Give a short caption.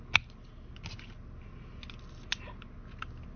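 Scattered small clicks and taps from a zinc-alloy pod mod being handled and its 18650 battery fitted in the battery bay.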